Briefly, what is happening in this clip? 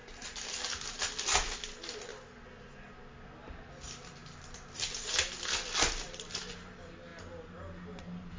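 Foil wrappers of Topps Chrome baseball card packs being torn open and crinkled by hand, with cards handled between.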